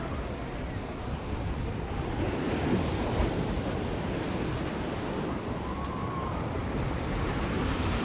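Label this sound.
sea waves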